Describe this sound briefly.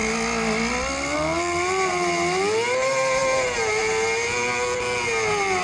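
A high-speed power cutting tool slicing through the steel outer sill panel of a car. Its whine sags in pitch each time it bites into the metal and climbs back as it eases off.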